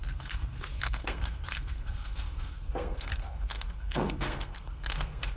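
A 3x3 puzzle cube being turned by hand: quick, irregular clicking of its layers, in bursts of several clicks, over a steady low hum. Two short low sounds come about halfway through and again a second later.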